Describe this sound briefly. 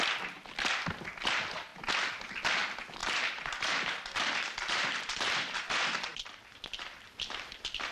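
Rhythmic flamenco handclapping (palmas).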